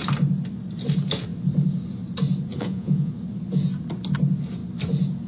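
Light clicks and rattles of small plastic and metal parts of a scale RC crawler chassis being handled and worked apart by hand. Underneath runs a low looping background track that pulses about twice a second.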